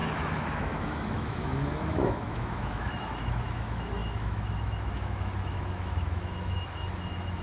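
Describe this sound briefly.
Lamborghini Aventador SV's V12 idling with a steady low note.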